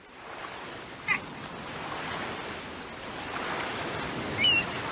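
Ocean surf washing steadily, coming in a moment after a brief silence and swelling slightly midway. A few short high calls slide downward over it, one about a second in and a quick run of them near five seconds.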